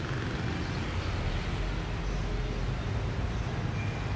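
Steady low rumble of a moving double-decker tour bus and the street traffic around it, heard from the bus's open top deck.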